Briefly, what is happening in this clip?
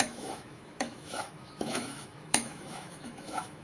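A silicone spatula stirs and scrapes semolina roasting in ghee in a pan.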